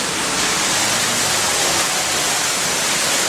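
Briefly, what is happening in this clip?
Steady rushing and splashing of a small waterfall falling over rocks.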